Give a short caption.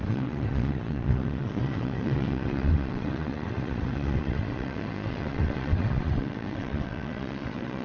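Double-stack intermodal train's well cars rolling past at close range.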